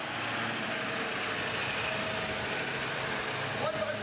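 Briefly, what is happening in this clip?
Steady motor hum.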